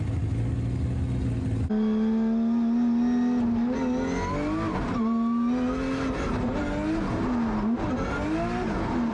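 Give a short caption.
2JZ-engined Nissan S15 drift car, first pulling away at low, steady revs.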